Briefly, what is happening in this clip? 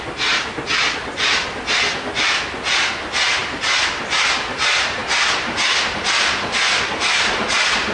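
Steam locomotive 1501, a BR-built GWR 15xx-class 0-6-0 pannier tank, working hard as it pulls away with a goods train.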